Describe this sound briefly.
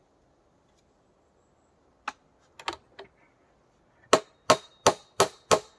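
Hammer blows.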